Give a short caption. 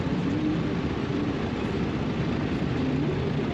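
City street traffic: a steady hum of cars and engines.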